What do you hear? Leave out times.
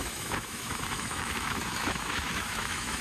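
Wind buffeting the microphone of a camera on a moving road bicycle, over the engines of motorcycles and minibuses in city traffic.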